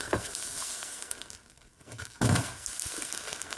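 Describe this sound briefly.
Clear plastic bag crinkling as a bagged toolkit case is lifted out of a cardboard box and set on a table.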